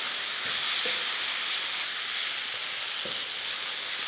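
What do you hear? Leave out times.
Shredded chicken filling sizzling steadily in a hot non-stick wok, with a few faint scrapes of a wooden spatula stirring it.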